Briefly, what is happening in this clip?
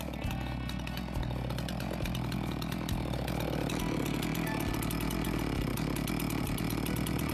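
Holzfforma G660, a 92cc two-stroke Stihl 660 clone chainsaw, running at a low level.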